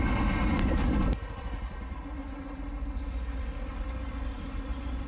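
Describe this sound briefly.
Motorcycle engine running at low speed on the move, with a deep steady rumble.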